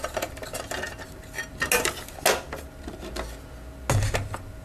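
Red aluminium enclosure of a PC Engines APU2 board being handled and turned over: small ticks and clinks, two sharp metallic clinks about half a second apart midway, and a duller knock near the end.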